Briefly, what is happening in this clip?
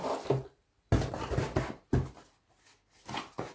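Parts and packaging being handled by hand: irregular rustling of cardboard and wrapping with scattered sharp knocks and clicks, as a folded metal light stand is put down and a small cardboard box is picked up.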